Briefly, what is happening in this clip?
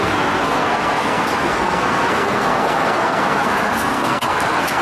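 Steady road traffic noise.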